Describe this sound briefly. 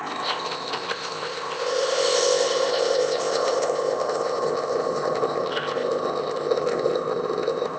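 Ninja DualBrew Pro coffee maker brewing over ice.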